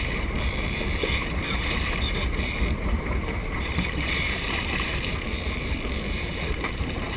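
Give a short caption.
Wind rumbling steadily on the microphone, with water washing and splashing against a small boat's hull, swelling and fading at intervals.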